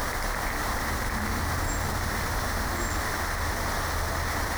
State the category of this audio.
Soundscapes > Nature